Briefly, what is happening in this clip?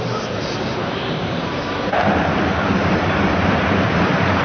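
Football stadium ambience.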